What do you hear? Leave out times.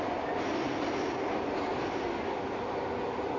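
Running noise inside a Fukuoka City Subway 1000N series car, fitted with Hitachi 3-level IGBT-VVVF control, as it travels through a tunnel: a loud, steady roar of wheels and running gear. Faint whining tones come and go over it.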